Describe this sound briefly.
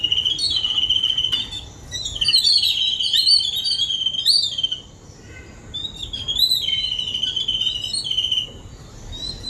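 Babblers calling.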